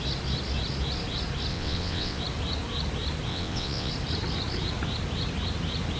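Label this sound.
bird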